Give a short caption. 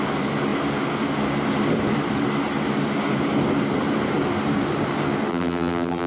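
A C-130J Super Hercules's Rolls-Royce AE 2100 turboprop engines running steadily with propellers turning on the ground, a constant propeller drone and hum.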